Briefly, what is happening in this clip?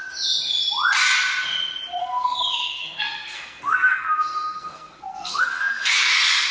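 African grey parrot calling over and over.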